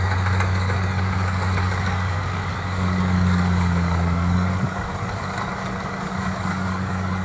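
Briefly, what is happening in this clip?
Kubota DC-70 rice combine harvester's diesel engine running steadily as it harvests.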